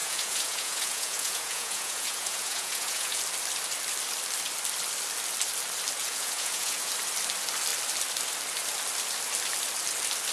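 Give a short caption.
Steady rain falling: an even hiss of many drops, with no thunder.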